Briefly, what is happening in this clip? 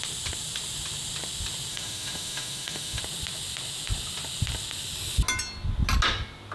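DC TIG welding arc from an ArcCaptain TIG 200P on thin stainless steel at about 150 amps: a steady high hiss with scattered sharp crackles.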